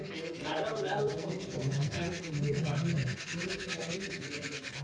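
Bare end of a snooker cue being rubbed on a disc of sandpaper: a fast, even rasping rhythm of sanding strokes. The sanding is cleaning old residue off the cue's end to prepare it for a new tip.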